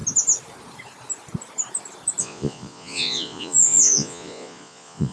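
Small woodland birds, tits at a seed feeder, giving short high chirps and calls that are busiest between about two and a half and four seconds in. Soft low thumps are scattered among them.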